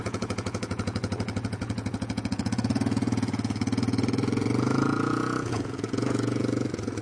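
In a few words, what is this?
dirt bike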